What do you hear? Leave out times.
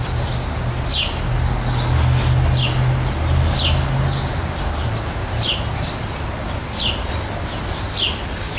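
Dry pastel being stroked and rubbed across sketchbook paper: a soft, scratchy rubbing.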